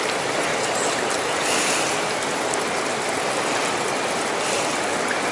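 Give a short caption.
A steady, even hiss of water around a rocky pool, with a few faint, brief higher sounds over it.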